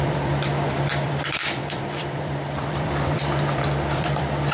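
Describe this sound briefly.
Electric fan running with a steady hum and rush of air, with a scattering of light clicks and rustles from items being handled.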